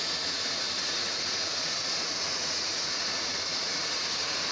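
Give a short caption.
Eurocopter EC135 helicopter running on the ground with its rotor turning: a loud, steady twin-turboshaft whine over rotor noise.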